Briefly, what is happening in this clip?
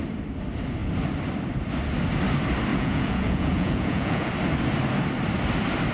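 Mount Yasur's volcanic vent erupting, jetting gas and lava spatter in a sustained burst.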